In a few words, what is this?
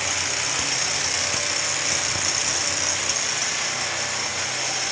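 power drill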